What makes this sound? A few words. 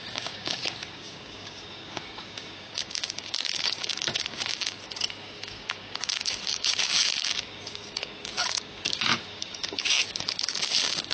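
foil wrapper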